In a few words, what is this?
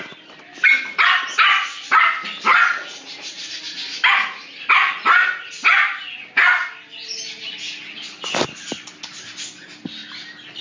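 dog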